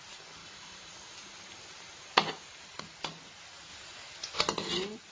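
Banana halves sizzling in hot oil in a frying pan, a steady hiss, with a metal utensil clacking against the pan a few times about halfway through and again in a louder cluster near the end.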